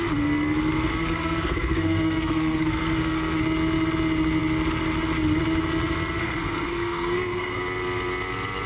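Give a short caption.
Honda CBR1000RR superbike's inline-four engine heard onboard at racing speed, its pitch sinking and rising with throttle and gear.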